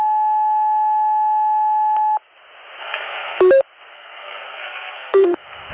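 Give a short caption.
Fire dispatch two-tone sequential page heard over a scanner.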